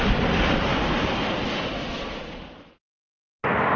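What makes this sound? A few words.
airliner jet engines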